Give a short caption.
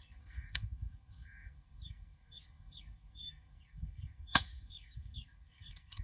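Small birds chirping and calling over a steady wind rumble on the microphone.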